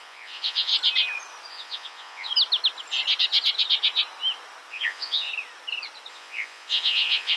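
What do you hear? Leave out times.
A songbird singing in phrases of fast repeated notes and trills, with short pauses between phrases.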